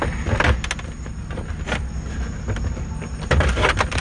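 Plastic panel removal tool prying at a car's plastic dash trim panel: a few sharp clicks and knocks of plastic on plastic, the sharpest about half a second in and a cluster near the end, over a steady low hum.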